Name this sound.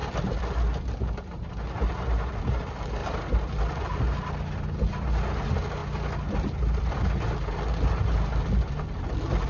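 rain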